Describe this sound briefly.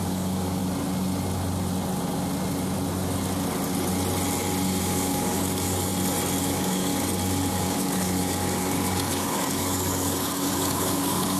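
John Deere X724 garden tractor's engine running steadily at mowing speed with the mower deck cutting grass, a low even hum that pulses rhythmically.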